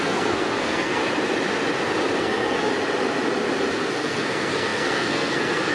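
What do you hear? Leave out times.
Freight train of tank wagons rolling past at speed: a steady rumble and clatter of wheels on rail.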